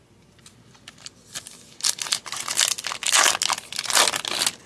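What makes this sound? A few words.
card pack wrapper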